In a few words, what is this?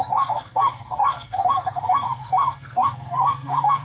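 bird call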